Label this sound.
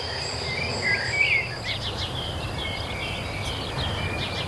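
birds and insects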